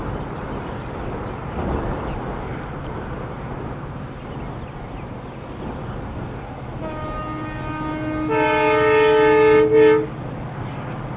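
Locomotive horn sounding for about three seconds near the end, starting softly and swelling into a louder chord, with a brief break just before it cuts off, over a steady low rumble of the train running.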